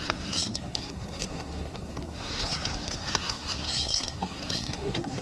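Penn spinning reel being cranked to retrieve line after a cast: gear noise with scattered clicks in uneven spells.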